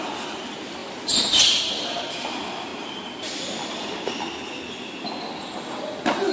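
Indistinct distant voices over a steady background noise, with a short hiss about a second in.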